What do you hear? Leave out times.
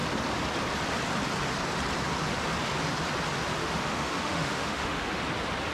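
Mountain stream water rushing over rocks in a small cascade: a steady, even rush of white water.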